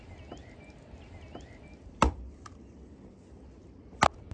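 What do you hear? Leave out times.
Axe chopping firewood on a wooden chopping block: four sharp strikes.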